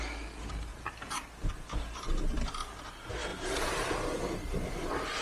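Hands rubbing and smoothing a stretch rib-knit fabric cover over a foam cushion: irregular rustling and rubbing of fabric, with a few soft knocks.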